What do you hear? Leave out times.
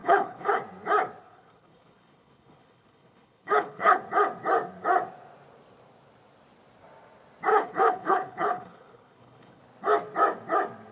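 A dog barking in quick runs of four to seven barks.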